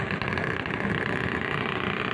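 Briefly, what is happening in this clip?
Motorcycle engines running while riding in traffic, the pitch sliding up and down as the bikes speed up and ease off.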